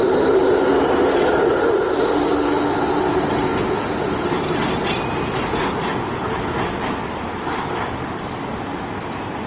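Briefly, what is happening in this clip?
Melbourne trams moving over curved track.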